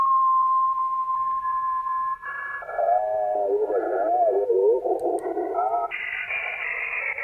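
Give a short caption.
Citizens band (27 MHz) transmissions received in upper sideband through a web SDR.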